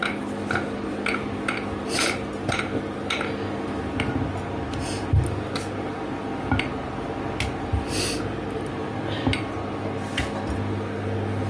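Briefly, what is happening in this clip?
Wooden rolling pin working a paratha on a stone rolling board.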